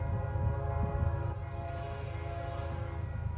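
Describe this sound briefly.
Grade-crossing warning bell ringing in even pulses.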